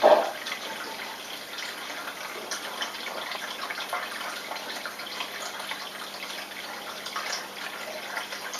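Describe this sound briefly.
Water trickling and dripping steadily in a turtle tank.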